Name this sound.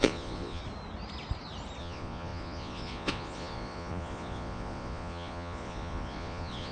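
baseball bat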